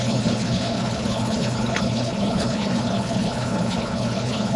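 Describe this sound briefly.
A steady low hum and hiss, with a few faint soft knocks as wet raw chicken pieces are laid into a nonstick frying pan.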